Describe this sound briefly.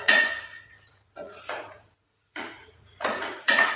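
Metal ladle scraping and clinking against a stainless steel pan while stirring a thick masala: repeated short strokes, some with a brief metallic ring.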